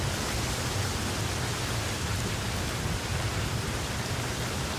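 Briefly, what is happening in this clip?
Steady rain falling, an even hiss with a low rumble underneath that holds without a break.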